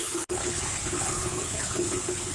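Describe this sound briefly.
Water simmering in a metal cooking pot over a wood fire, a steady bubbling hiss.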